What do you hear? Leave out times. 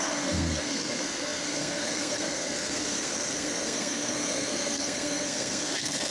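Hands handling a plastic sap-collecting jerrycan and the tapped palm flower stalk.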